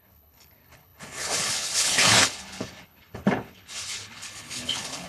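Aluminium foil pulled out of its box and torn off the roll: a loud crackling rustle starting about a second in, then more crinkling as the sheet is handled.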